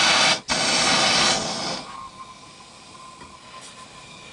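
Gas blowtorch being lit and burning: two loud rushes of hissing gas, each about a second long with a brief break between, then the flame settles to a steady, quieter hiss with a faint whistle.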